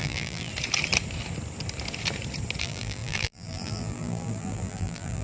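Open fire of dry palm fronds burning under a cooking pot, crackling with many small snaps. The crackles are densest in the first half, stop for an instant about three and a half seconds in, then go on more sparsely.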